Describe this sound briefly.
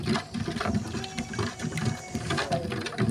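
Wooden spoon stirring a thin milk batter in a stainless steel bowl, a rapid, irregular run of knocks and scrapes against the metal as baking powder is worked into milk that has curdled.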